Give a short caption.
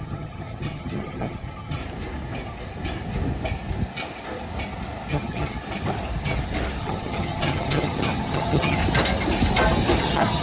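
An LMS Black Five steam locomotive, number 45305, running slowly into the platform. Its wheels click over the rail joints, growing louder as it draws close, with a hiss of steam as it passes.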